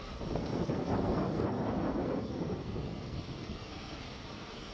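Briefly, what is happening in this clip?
Jet engines of a Japan Airlines Airbus A350 (Rolls-Royce Trent XWB) running as the airliner rolls on the ground.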